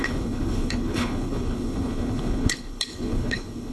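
Metal spoon stirring protein powder into water in a tall drinking glass, clinking against the glass about six times at uneven intervals, each clink with a short ring.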